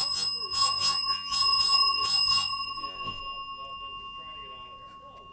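A small metal bell rung rapidly in quick pairs of strikes, about eight in all, then left ringing, its clear tone slowly fading away.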